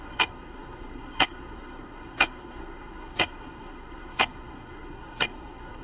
Mechelen, Belgique - Red light
On a quite busy street, red light indicates to pedestrians they can cross. The sound is adaptative to the traffic noise. If there's few cars, the red light produces few sound, and conversely.